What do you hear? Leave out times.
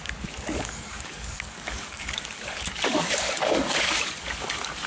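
Water splashing and sloshing in several irregular bursts at the river's edge as a hooked zander is landed.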